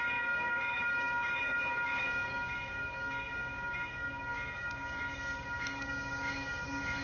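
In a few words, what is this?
railroad crossing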